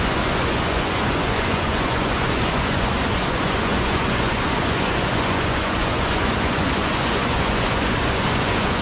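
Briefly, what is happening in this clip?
Steady rush of whitewater from a river rapid.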